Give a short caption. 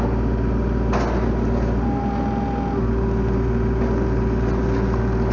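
Mini excavator's diesel engine running steadily.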